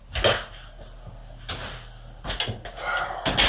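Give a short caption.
Aluminium-framed DJ flight case being handled.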